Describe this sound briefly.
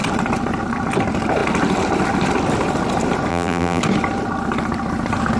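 2013 Honda 9.9 four-stroke outboard, a twin-cylinder engine, running steadily at idle with its lower unit in a test barrel of water. A few sharp clicks stand out over it.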